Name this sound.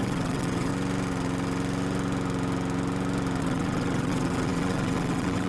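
lawn mower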